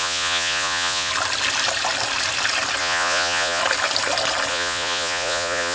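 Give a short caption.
Brass float-operated ball valve refilling an Armitage Shanks Magnia low-level toilet cistern: a steady hiss of water jetting from the valve's spout and splashing into the rising water in the tank.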